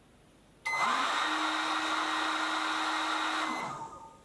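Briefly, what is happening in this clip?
Hand-held hair dryer switched on through a microwave-oven timer board's relay.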